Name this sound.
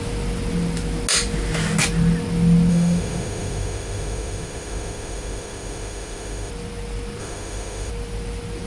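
room tone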